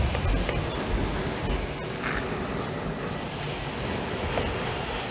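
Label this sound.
pouring vermiculite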